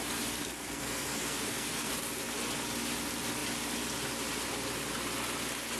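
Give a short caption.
Steady rushing water noise with a low, steady machine hum beneath it, constant throughout.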